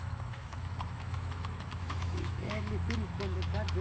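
Tennessee Walking Horse's hooves clip-clopping on a paved path in a four-beat rack, heard as a run of sharp clicks.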